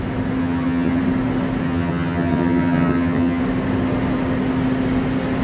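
KRL Commuter Line electric train pulling out along the platform, a steady hum with running noise from its wheels on the rails. A short sharp click sounds near the end.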